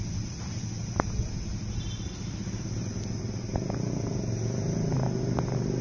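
Steady low hum from the Garut–Cibatu train standing at the platform after arriving, under a steady high trill of crickets, with a few faint clicks.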